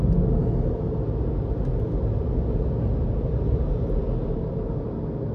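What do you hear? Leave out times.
Dryer blowers of a Razor touchless car wash blowing on a car as it drives slowly out of the bay, heard from inside the car's cabin as a steady low rumble. The rumble fades in two steps as the car pulls clear of the dryers.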